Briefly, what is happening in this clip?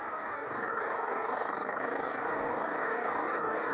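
Quad bike engine running under way, its pitch rising and falling as the revs change.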